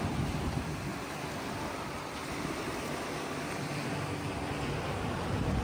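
Gulf surf washing up on a sand beach, with wind gusting across the microphone in a steady, rumbling roar.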